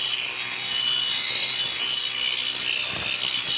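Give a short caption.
Spear blade of truck leaf-spring steel ground on a bench grinder wheel: steady grinding over the motor's hum.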